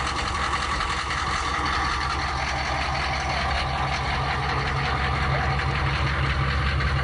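Humvee's V8 diesel engine idling steadily, its exhaust coming out of a newly fitted deep-water fording exhaust stack.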